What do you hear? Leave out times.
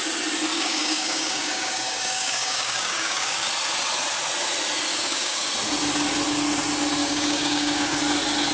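Plasma cutter arc hissing steadily as the CNC torch cuts through steel plate.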